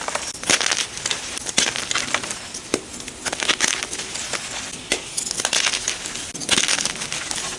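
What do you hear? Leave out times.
Hands crushing and breaking soft blocks of dyed gym chalk: dry, crumbly crunches in irregular bursts, with powdery crackling between them.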